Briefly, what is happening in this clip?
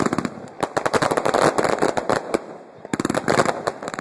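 Fireworks display.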